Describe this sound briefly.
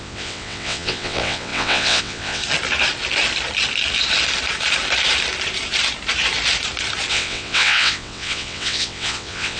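Rustling and scraping of an elastic edge wrap strip being pulled over the head and pressed along the hairline by fingers, fabric rubbing on gelled hair.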